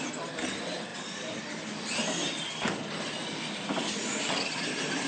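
Radio-controlled monster truck driving over a concrete floor: motor and gear whine that swells twice, about two and four seconds in, over the rolling noise of the big tyres.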